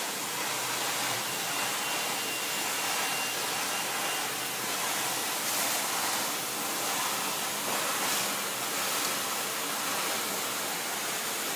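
Wallpaper trimming machine running as a roll of hand screen-printed wallpaper feeds through its rollers and its edges are slit off: a steady, even rushing noise, with a faint high tone for a few seconds about a second in.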